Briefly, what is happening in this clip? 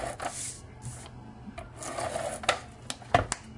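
Pink adhesive tape runner rolled across cardstock in several short rasping strokes, mixed with stiff cardstock sheets rustling and sliding on a cutting mat, and a few sharp taps.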